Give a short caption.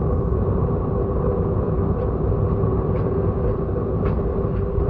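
Train running with a steady low rumble and a steady hum held throughout.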